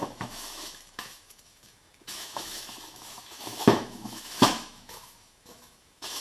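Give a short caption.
Clear plastic packaging bag crinkling and rustling as it is pulled off a contact grill, with polystyrene packing blocks being removed. A few sharp knocks come through.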